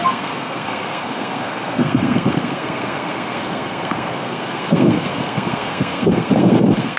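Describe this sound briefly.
Steady city background from a high rooftop.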